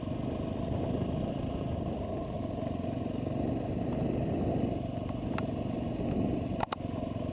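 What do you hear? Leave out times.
Motorcycle engine running steadily as the bike is ridden slowly.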